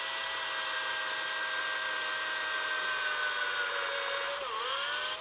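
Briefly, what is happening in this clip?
Ryobi cordless drill boring the screw hole for a strap button through a glued-in wooden dowel plug in a guitar body.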